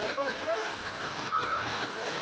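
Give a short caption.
People talking at a roadside over steady street traffic noise.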